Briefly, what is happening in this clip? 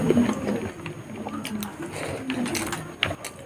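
A person chewing soft food, rice and curry eaten by hand.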